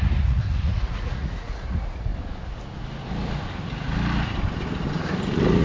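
Small go-kart engine running as the kart drives across the field, heard under wind rumbling on the microphone.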